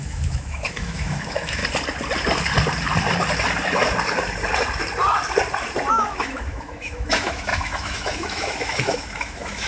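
Staffordshire bull terrier splashing through shallow stream water as it paddles and wades, a run of quick, irregular splashes.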